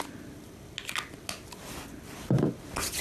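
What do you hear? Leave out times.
A small clear plastic spray bottle handled over a wooden desk.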